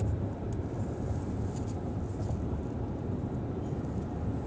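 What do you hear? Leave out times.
Steady low rumble of road and engine noise inside the cabin of a moving car, with a few faint clicks.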